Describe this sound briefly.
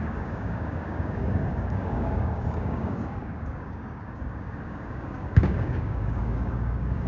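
Steady low rumble of road traffic.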